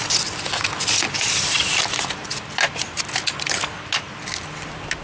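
Packaging being taken off a model train: rustling and scraping of a cardboard box and polystyrene tray, with many sharp clicks and knocks, busiest about a second or two in.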